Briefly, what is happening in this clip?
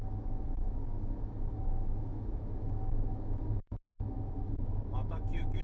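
Steady low road and engine rumble of a car driving on an expressway, heard from inside the car.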